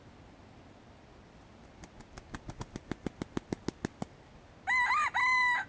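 Red junglefowl rooster beating its wings in a run of sharp claps that quicken and grow louder, then crowing once, a loud crow of three linked parts lasting about a second and a half.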